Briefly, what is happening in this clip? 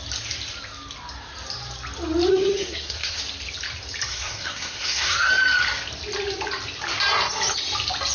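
Water from a shower hose running and splashing into a steel basin while a baby monkey is washed under it by hand.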